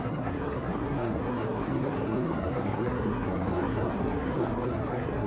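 Wind buffeting the microphone: a steady rumbling noise with no separate events.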